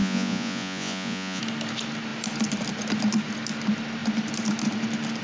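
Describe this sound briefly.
Typing on a computer keyboard: irregular runs of keystroke clicks, over a steady low electrical hum.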